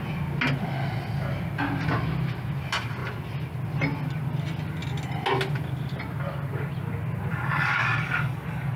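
Several sharp clicks and knocks of hands working on a 200cc engine's cables and parts, the loudest about halfway through, over a steady low hum.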